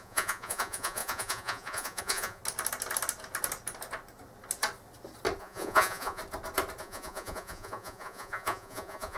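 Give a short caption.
Plastic case of a Philips CM8833 CRT monitor being handled as its front-panel switches are worked into place: irregular scraping, rubbing and clicking of plastic parts.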